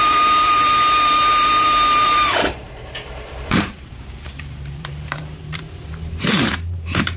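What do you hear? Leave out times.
Pneumatic air ratchet running in two long steady whining runs with hissing exhaust air.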